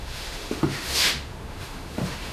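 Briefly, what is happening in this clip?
Irregular rubbing and scuffing noises from a person moving about: several short bursts.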